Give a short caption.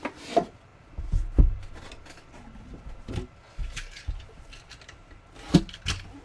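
Hands handling a Panini National Treasures card box: scattered taps, clicks and soft thumps of the hinged lid and box being opened and moved on a table.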